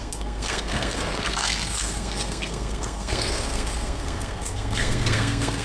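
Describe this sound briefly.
Wet paper kitchen towel rustling and crinkling as a block of tofu is wrapped and squeezed by hand, with water dripping and trickling into a stainless steel bowl.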